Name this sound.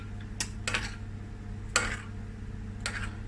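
spoon stirring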